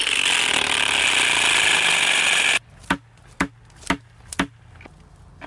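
Angle grinder's cut-off disc cutting through the thick steel wall of an old pressurized water tank: a steady, loud grinding that stops abruptly almost three seconds in. It is followed by a few sharp knocks about half a second apart.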